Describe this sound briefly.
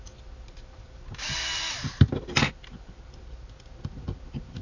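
Ryobi cordless drill/driver driving M3x30 screws into a 3D-printed plastic drive module, running in about five short bursts of motor whine. Sharp knocks from handling the parts fall between the bursts. The screws are stiff and hard to drive in.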